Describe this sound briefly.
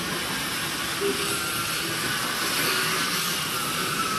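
Slot cars' small electric motors whining around the track, the pitch rising and falling as they speed up and slow for the corners, over a steady hiss.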